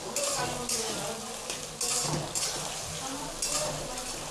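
Chopped onions sizzling in hot oil in a metal kadai while a flat spatula stirs them, with several sharp scrapes of the spatula against the pan.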